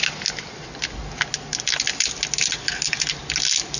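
Thin plastic wrapper of a Toxic Waste sour candy being crinkled and torn open by hand: a quick run of sharp crackles that gets busier about halfway through.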